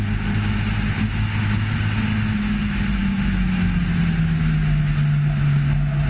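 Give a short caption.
Sports-racing car's engine at racing speed, heard onboard in the open cockpit with a steady rush of wind.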